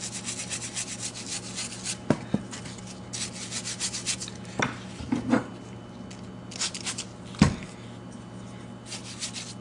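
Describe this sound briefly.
A soft natural-bristle brush scrubbing lathered leather cleaner into a leather shift boot: a fast, steady scratchy brushing. A few short knocks from handling break in.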